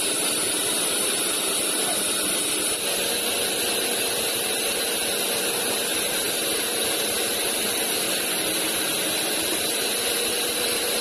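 A large log band-saw mill running steadily as its blade saws lengthwise through a big log on the carriage, with a constant high whine over the machine noise.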